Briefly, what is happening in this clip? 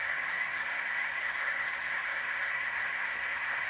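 Digitrax DZN144 DCC sound decoder in a KATO N-scale 115 series model train, playing a standing electric train's idle sound through the model's small built-in speaker: a steady hiss with a constant hum.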